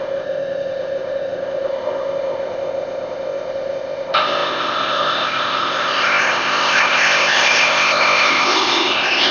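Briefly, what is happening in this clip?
Electric miter saw motor running at a steady whine.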